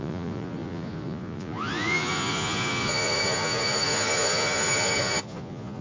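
Small electric air pump spinning up with a quick rising whine, running at a steady pitch for about three and a half seconds, then switched off abruptly, as if inflating a sleeping pad.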